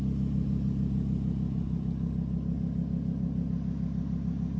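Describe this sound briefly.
Lamborghini Huracán LP610-4's 5.2-litre V10 idling steadily through an aftermarket Soul Performance exhaust, a low even drone with no revving.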